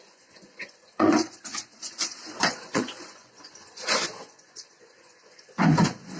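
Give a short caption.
White plastic buckets being handled, nested and set down, giving irregular hollow knocks and clatter.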